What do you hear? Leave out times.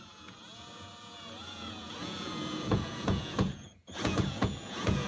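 Cordless drill driving a screw up into wood.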